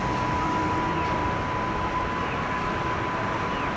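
Kumamoto City tram running along its street tracks: a steady rumble under a constant high tone.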